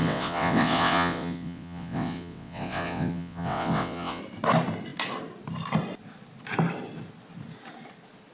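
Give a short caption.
Irregular clicks, knocks and clattering as the plastic housing and parts of a Bluetooth speaker are handled on a workbench, in several short busy bursts.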